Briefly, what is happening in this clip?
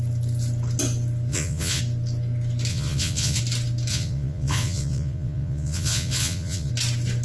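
Scattered soft pats and light taps as raw breaded chicken breasts are laid and pressed flat on a parchment-lined baking sheet, with a steady low hum underneath.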